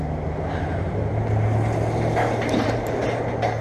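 Road traffic passing close by: a vehicle's engine hum and tyre noise, pretty loud and steady, easing off near the end.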